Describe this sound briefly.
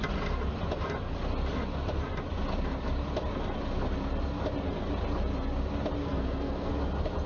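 Yuchai diesel engine of a Chinese front loader running under load.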